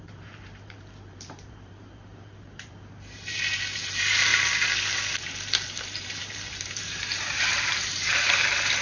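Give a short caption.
Salmon fillets frying in hot oil in a nonstick pan.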